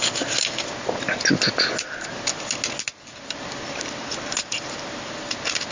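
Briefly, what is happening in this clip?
Plastic parts and joints of a Transformers Generations Megatron action figure clicking and rubbing as it is transformed by hand from tank mode back to robot mode, in many irregular sharp clicks.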